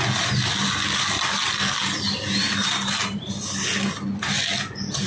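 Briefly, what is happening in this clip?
Black hand whisk beating butter and powdered sugar in a stainless steel bowl: quick, uneven scraping and clicking of the whisk wires against the steel as the butter and sugar are creamed.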